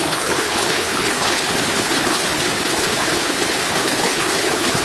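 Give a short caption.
Shallow water running steadily across a flooded, muddy rice terrace.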